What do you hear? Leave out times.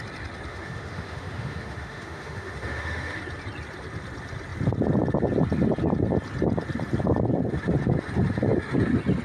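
Wind buffeting the microphone while riding at speed, with motorcycle engine noise underneath.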